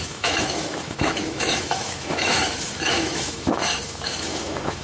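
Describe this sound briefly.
Triangular hoe blade scraping and chopping into dry, stony soil.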